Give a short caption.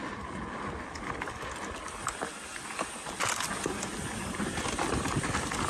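Mountain bike rolling fast down a dirt singletrack: a rushing noise of tyres and wind that grows louder as the bike speeds up.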